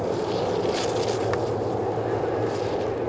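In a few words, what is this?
skis on snow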